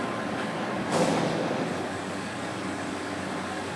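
Steady hum and hiss of dough-plant machinery, with a brief hissing rush of noise about a second in that slowly fades.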